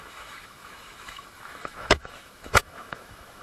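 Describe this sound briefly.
Water splashing and sloshing around feet wading through shallow seawater.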